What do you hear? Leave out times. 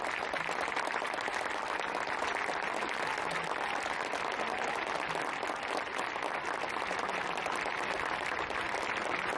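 Football supporters in the stands applauding the players after the match: a dense, steady applause.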